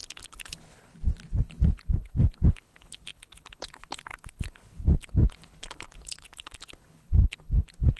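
Close-miked ASMR crunching and biting in three short clusters: first about five heavy crunches, then two, then three. Faint crackling runs between the clusters.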